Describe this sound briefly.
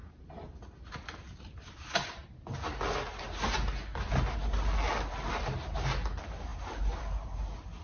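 Aluminum foil tape being handled and rubbed down by hand along a seam in rigid foam insulation board: faint crinkling with a few sharper crackles.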